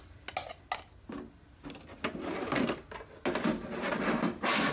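A few light plastic clicks as a round plastic container is taken apart, then longer scraping and sliding as a side tray of a Craft-n-go rolling kit case is lifted and folded shut, loudest near the end.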